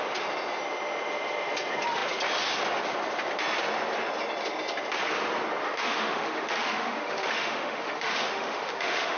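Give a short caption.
Open-die forging press repeatedly coming down on a red-hot nickel alloy bar.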